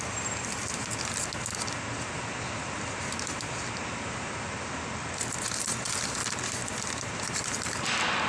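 Plastic parts bag crinkling and clicking as a new oil seal in its packaging is handled, with a louder rustle near the end, over a steady low hum.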